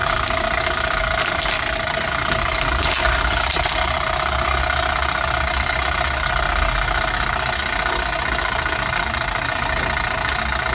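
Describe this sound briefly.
Wooden dominoes being set down by hand on a tile floor.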